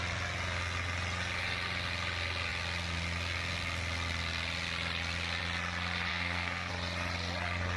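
Fiat 640 tractor's four-cylinder diesel engine running steadily under heavy load as it pulls a disc harrow, with a strong low hum that hardly changes.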